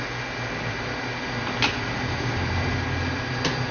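Low steady hum of an Atlas Omega II traction elevator at the landing, with a sharp click about two seconds in and two more clicks near the end as the swing landing door's handle and latch are worked.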